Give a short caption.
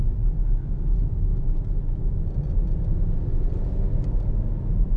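Volvo XC40 T5 driving, its 2.0-litre turbocharged four-cylinder petrol engine under a steady low rumble of tyres and road.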